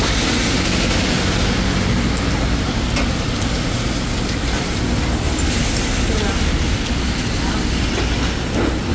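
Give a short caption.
Heavy rain falling steadily, with a low rumble of road traffic beneath it.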